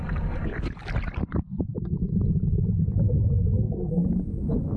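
Water splashing as a scuba diver goes under the surface, then a muffled underwater rumble with gurgling from the diver's regulator.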